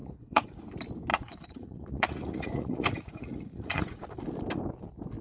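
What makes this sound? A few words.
knocking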